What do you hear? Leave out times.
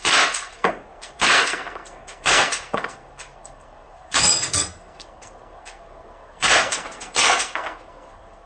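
Sig Sauer MPX .177 pellet pistol, fed from a high-pressure air tank, firing semi-automatically.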